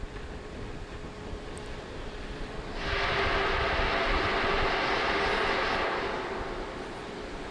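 A steady rushing hiss from a Falcon 9 rocket venting propellant vapour on the launch pad, with a faint steady hum under it. It cuts in sharply, swells louder for a few seconds midway, then eases again.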